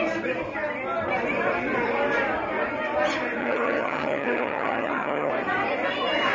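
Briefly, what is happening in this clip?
Many guests talking at once: a steady babble of overlapping conversation, with no single voice standing out.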